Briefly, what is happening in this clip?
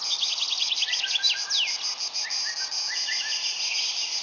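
Steady chorus of chirping insects, a fast-pulsing high trill, with scattered short bird chirps.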